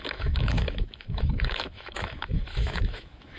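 Plastic salt bag crinkling and crackling in irregular bursts as it is pressed and wrapped by hand around a drainage pipe joint, with low handling thumps.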